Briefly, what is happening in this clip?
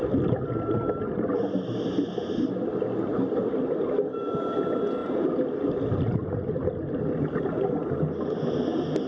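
Underwater sound from scuba divers: a steady low rumble.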